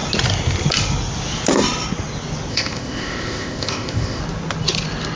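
Pliers and a screwdriver clicking and scraping against the cut, corroded brass trim sleeve of an old Kohler Nidecken shower valve clamped in a vise, as the sleeve is pried and peeled off. About six sharp metal clicks, the loudest a little under one and a half seconds in.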